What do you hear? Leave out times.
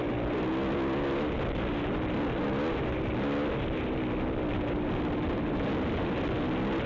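Dirt bike engine riding a forest singletrack, its pitch rising and falling over and over as the throttle is opened and closed. Loud and close throughout.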